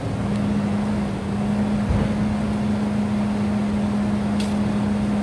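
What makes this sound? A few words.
motor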